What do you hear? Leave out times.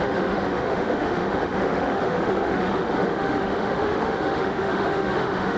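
British Rail Class 92 electric locomotive hauling a freight train of tank wagons slowly past. It gives a loud, steady hum with several held tones over the rolling of the wheels.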